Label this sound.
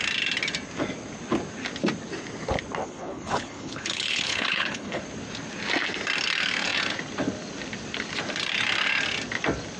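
ratchet wrench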